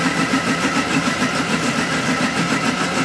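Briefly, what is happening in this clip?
Electric mixer grinder (mixie) motor running steadily at an even pitch, wet-grinding soaked rice and beaten rice with water into smooth dosa batter.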